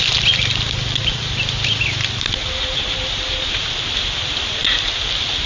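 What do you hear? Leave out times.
A steady high-pitched drone runs throughout, with scattered sharp clicks and crackles at irregular intervals.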